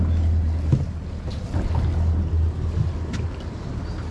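Uneven low rumble of wind buffeting the microphone aboard a small boat, with a few light knocks about a second in and again past three seconds.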